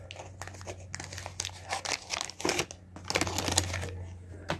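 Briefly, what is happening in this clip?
Wax-paper wrapper of a 1989 Fleer baseball card wax pack being torn open and crinkled.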